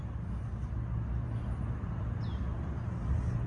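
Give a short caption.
Steady low outdoor rumble, like distant road traffic, with a few short falling bird chirps over it.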